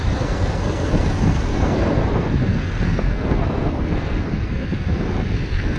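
Suzuki GD 110S single-cylinder motorcycle engine running steadily while riding along a dirt road, mixed with wind on the microphone.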